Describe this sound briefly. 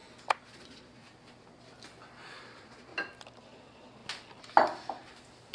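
Kitchen knife knocking on a wooden butcher-block cutting board while oranges are cut up, a few scattered sharp knocks.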